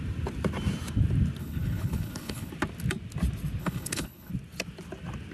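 Scattered sharp plastic clicks and taps as a robotic-mower charging station circuit board is worked into its slot and push-in clips, over a low rumble.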